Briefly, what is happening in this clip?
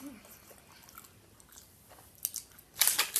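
Close-up chewing of a sour bubble gum ball with the mouth open: irregular wet smacks and small clicks.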